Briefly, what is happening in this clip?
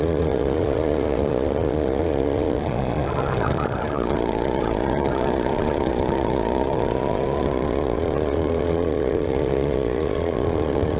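Go-kart engine heard from on board, running at speed the whole time.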